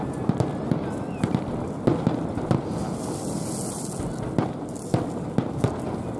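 Aerial fireworks shells bursting: about a dozen sharp bangs at uneven intervals, some in quick pairs, over a steady background noise, with a short high hiss about halfway through.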